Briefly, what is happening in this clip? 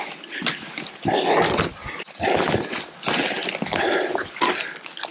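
Footsteps crunching on a dirt road, irregular steps with some clothing and gear rustle.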